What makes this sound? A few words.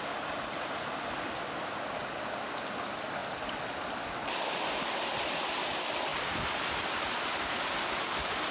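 stream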